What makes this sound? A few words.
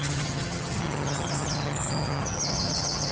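bird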